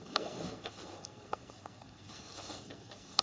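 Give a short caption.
Two kittens playing in and around a small wooden box on a blanket: many light scratches, taps and claw clicks.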